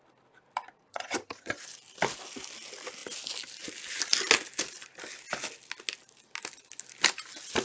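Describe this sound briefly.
Plastic shrink-wrap being torn and crinkled off trading-card boxes, in irregular bursts, with sharp clicks and knocks as the boxes and packs are handled and set down.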